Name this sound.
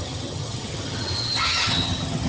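motorcycle engine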